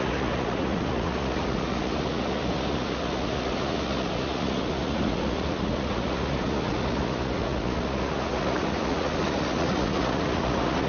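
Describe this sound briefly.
Ocean surf breaking and washing on a beach, with wind buffeting the microphone.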